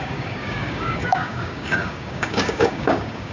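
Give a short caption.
Scattered light clicks and clinks of kitchen utensils and steel bowls being handled.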